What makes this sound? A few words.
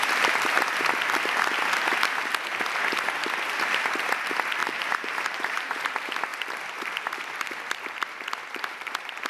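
audience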